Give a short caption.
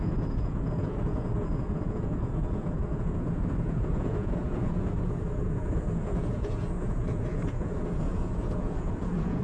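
Gondola cable car cabin in motion along its cable, heard from inside: a steady low rumble with a faint hum.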